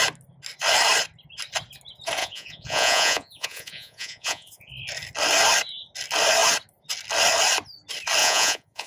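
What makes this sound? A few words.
chainsaw file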